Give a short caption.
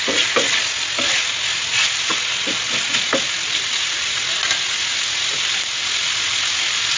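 Chicken pieces sizzling in hot oil in a non-stick frying pan, with a wooden spatula scraping and tapping against the pan as they are stirred and turned.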